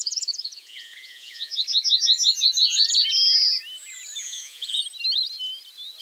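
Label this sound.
tyres on gravel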